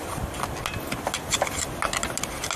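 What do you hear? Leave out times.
Screwdriver pushing a rag down the empty injector bore of a Kia 2.0 CRDi diesel cylinder head to clean the injector seat. It makes a string of irregular sharp clicks and ticks as the metal tip knocks and scrapes inside the bore.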